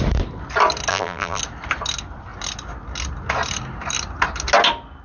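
Socket ratchet clicking in a quick series of short ratchet strokes as it backs out the 16 mm through-bolt of a serpentine belt tensioner.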